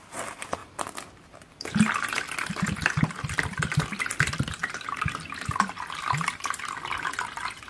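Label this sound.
pouring water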